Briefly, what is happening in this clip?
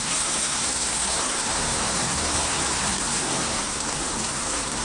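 Egg-and-cabbage patties sizzling on a hot flat-top griddle in a steady frying hiss.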